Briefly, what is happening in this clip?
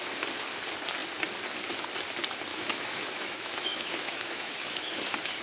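Light rain falling on rainforest leaves and leaf litter: a soft, steady hiss dotted with the ticks of single drops.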